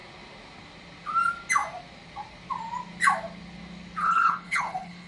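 Australian butcherbird singing: after a short pause, about a second in, a phrase of clear whistled notes begins, some held level and several sweeping sharply down in pitch.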